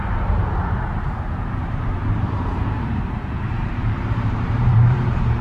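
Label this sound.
hand tools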